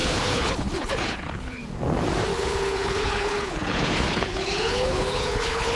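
Racing quadcopter's four brushless motors (DYS MT2206 2300kv on 5045 props) whining. The pitch drops and breaks up into a rush of air about half a second in as the throttle changes, then the whine comes back lower, wavers again, and rises to a steady higher pitch near the end.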